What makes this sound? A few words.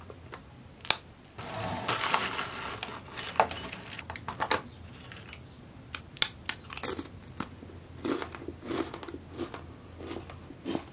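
chip bag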